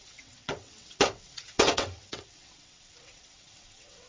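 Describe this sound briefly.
Gulab jamun frying in ghee in a steel pan, with a faint, even sizzle.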